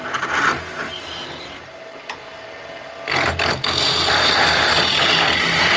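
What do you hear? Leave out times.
A 3/8 bowl gouge cutting into a spinning locust-wood blank on a lathe, hollowing the mortar, with a rough scraping, rasping sound. The cuts come in repeated passes with short breaks.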